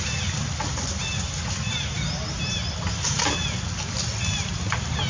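Small birds chirping in short, repeated hooked notes over a steady low rumble, with a few sharp clicks, the loudest about three seconds in.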